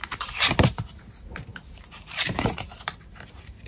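Tarot cards being handled and laid down onto a spread on a table: two faint bouts of card rustling and sliding, the first about half a second in, the second about two and a half seconds in.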